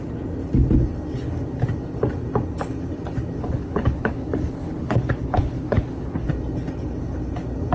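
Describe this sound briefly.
Salad being stirred by hand in a large bowl.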